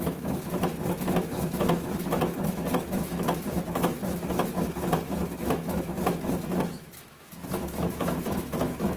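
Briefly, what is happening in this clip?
Bat-rolling machine's rollers pressing the composite barrel of an Easton ADV 360 youth bat as it turns through them: a steady hum with dense crackling and clicking, the break-in of the barrel under roller pressure.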